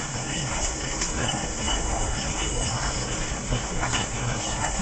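Bedside patient monitor beeping softly at a regular pace, about two short high beeps a second, over a low steady hum of hospital equipment.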